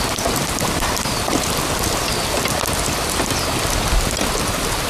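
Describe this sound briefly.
Open wood fire crackling, with irregular sharp pops and snaps over a steady hiss; bamboo strips clack now and then as they are laid across a wooden grill rack above it.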